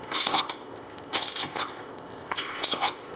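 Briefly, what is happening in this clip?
Hand ratchet clicking in short, irregular runs as the top coilover mount bolts on the shock tower are snugged down.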